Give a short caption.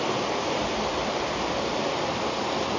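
Steady rushing of floodwater pouring along a flooded street during a torrential rainstorm.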